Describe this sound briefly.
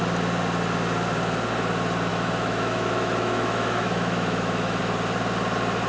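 Kubota L3301's three-cylinder diesel engine running steadily while the hydraulic front loader lowers its bucket.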